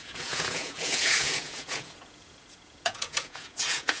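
Paper pages of an instruction booklet being handled and turned: a rustling sweep lasting about a second and a half, then a few light taps and clicks near the end.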